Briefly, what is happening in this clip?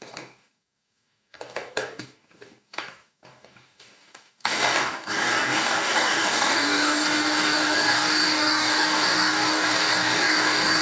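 Small electric blender puréeing soup ingredients into a liquid.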